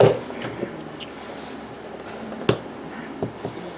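A small cardboard game box being worked open by hand: a few sharp taps and knocks of cardboard, the loudest just after the start.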